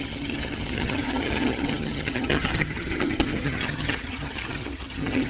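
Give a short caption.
Mountain bike riding down a rocky scree trail: a continuous grinding rush of tyres over loose stones, broken by frequent sharp rattles and knocks as the bike hits rocks.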